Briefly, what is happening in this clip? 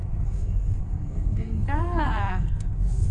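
Steady low rumble of a car driving along a country road, heard inside the cabin.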